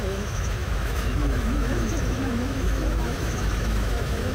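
Outdoor seaside ambience: wind rumbling on the microphone under faint, distant voices, with a faint high chirping repeated every second or so.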